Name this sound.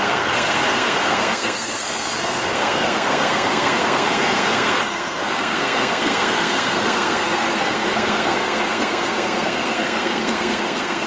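train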